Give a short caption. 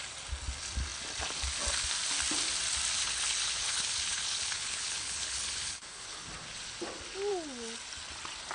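Squid frying in olive oil, garlic and butter in a cast-iron skillet, a steady sizzle with a spatula stirring and scraping the pan now and then.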